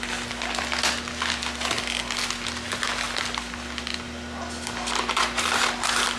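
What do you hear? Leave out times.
Scissors snipping through a bouquet's paper wrapping, with crinkling and rustling of the wrap as it is pulled open.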